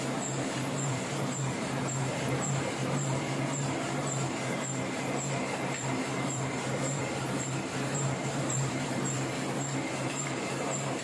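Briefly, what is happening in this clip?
Heidelberg offset printing press running steadily, its inking rollers turning.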